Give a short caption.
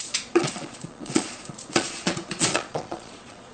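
Kitchen utensils clattering: a metal spoon and dishes knocking and clinking.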